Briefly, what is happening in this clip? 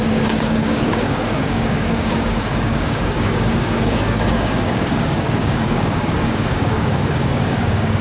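Steady outdoor background noise with a continuous high, thin whine throughout.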